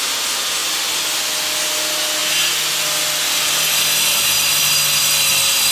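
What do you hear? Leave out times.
Power tool cutting into a concrete wall.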